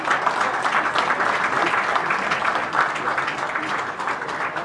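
Audience applauding, a crowd of hands clapping. It starts abruptly and slowly thins out toward the end.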